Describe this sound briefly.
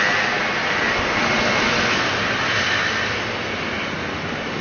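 Boeing 737-700's twin CFM56-7B turbofan engines at take-off thrust, a steady engine roar as the airliner climbs away just after lift-off.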